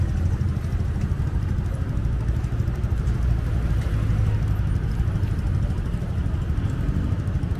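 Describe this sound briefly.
Busy street ambience: a steady low rumble of motorcycle and vehicle engines with faint chatter from people around.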